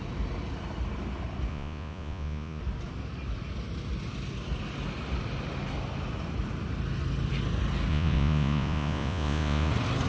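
Street traffic: the steady low noise of road vehicles, with one passing closer and louder about seven and a half to nine and a half seconds in.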